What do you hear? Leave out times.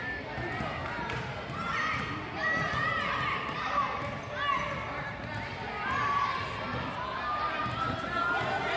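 Basketball bouncing on a hardwood gym floor during a game, with many voices calling out and chattering in a large hall.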